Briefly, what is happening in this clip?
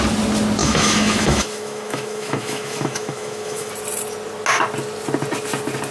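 Hands kneading and squishing mashed potato with grated cheese in a stainless steel bowl.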